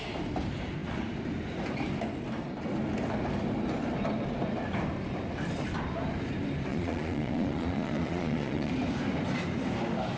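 Wheels of articulated container flat wagons of a passing freight train running on the rails: a steady rumble with clacks of the wheels over the rail joints. It gets a little louder about two and a half seconds in.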